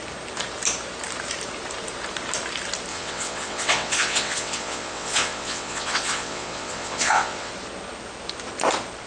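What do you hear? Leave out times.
Clear slime being squeezed, pressed and kneaded by hand, giving a run of short wet squelches and popping clicks as air is squeezed out.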